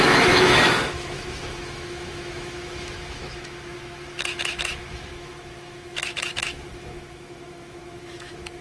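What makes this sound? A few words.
diesel railcar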